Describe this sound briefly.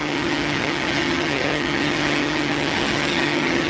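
Loud, steady mechanical rumble and hiss with a constant low hum.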